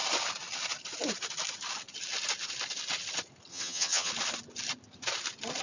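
Shiny gift wrapping paper crinkling and tearing as it is pulled off a present. It comes as faint, quick, irregular crackles, with one sharper crackle about four seconds in.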